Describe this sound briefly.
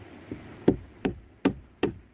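Hammer driving nails into old wooden planks.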